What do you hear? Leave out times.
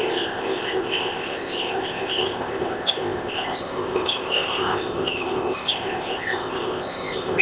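Many short, high bird chirps and calls from several birds, scattered throughout, over a steady low hum.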